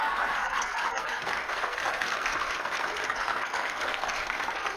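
Studio audience applauding and laughing after a joke's punchline: dense, continuous clapping with laughter mixed in.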